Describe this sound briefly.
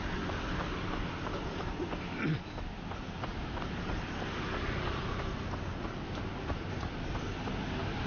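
Steady rumble of road traffic and wind while running along a city road, with faint light footfalls.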